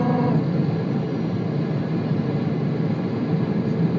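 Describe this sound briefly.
Boeing 777 cabin noise on descent, heard beside the engine: a steady, dense rush of engine and airflow noise.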